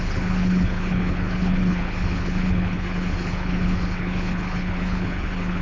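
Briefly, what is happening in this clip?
1999 Ford Ranger's 2.5-litre four-cylinder engine running at idle, heard at the tailpipe as a steady exhaust hum.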